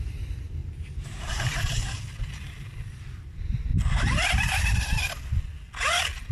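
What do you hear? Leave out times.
Radio-controlled buggy driving on a sandy dirt track, its motor and tyres heard in repeated short bursts of rough, scraping noise.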